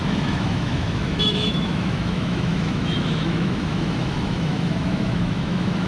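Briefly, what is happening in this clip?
Steady rumble of busy road traffic, mostly motor scooters and cars passing close by.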